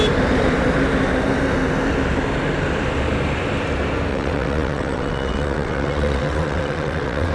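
Honda Bros motorcycle's single-cylinder engine running steadily at cruising speed, mixed with road and traffic noise.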